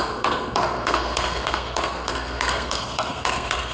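A single person clapping hands alone at a steady pace, about three to four claps a second, speeding up slightly.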